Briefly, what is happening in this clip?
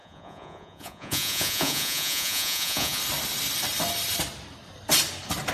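SW-S900 automatic stretch-film soap wrapping machine running.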